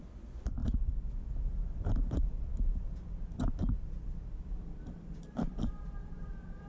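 Doorbell push-button pressed and released several times, each press a pair of sharp clicks about a third of a second apart. After the last press a faint steady ringing of several pitches sounds for over a second.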